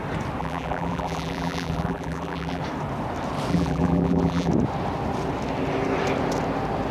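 Wind buffeting the microphone over a steady low engine hum, with two short louder sounds about four and four and a half seconds in.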